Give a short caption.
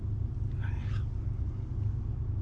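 A steady low rumble.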